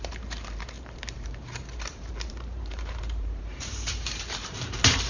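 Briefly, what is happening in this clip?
Aluminium foil crinkling and rustling as it is handled, pressed and wrapped around a foil sculpture. It starts with faint, scattered crackles.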